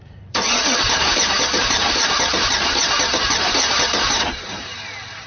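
GM 5.3 V8 cranked over on its starter for about four seconds, starting sharply about half a second in and cutting off abruptly, without firing. It is being turned over to check that the rocker arm on the newly replaced AFM lifter now opens its valve fully.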